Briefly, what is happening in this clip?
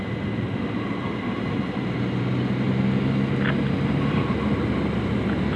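Can-Am Spyder F3 three-wheeled motorcycle cruising at a steady speed: an even engine drone with wind and road noise rushing over it.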